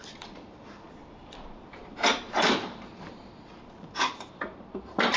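Metal gym equipment clanking: a handful of sharp, irregularly spaced knocks, the loudest two close together about two seconds in and another pair near the end.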